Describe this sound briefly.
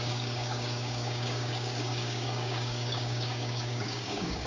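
GE GTW335A top-load washer filling: water running into the tub with a steady low hum.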